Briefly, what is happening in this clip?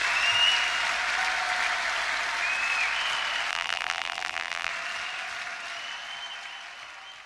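Concert audience applauding and cheering.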